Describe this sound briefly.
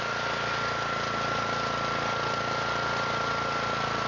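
WEN 4,000-watt inverter generator running with a steady high whine.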